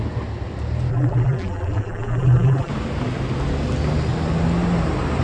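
A road vehicle's engine running and pulling away, its low hum rising slowly in pitch, with wind noise on the microphone.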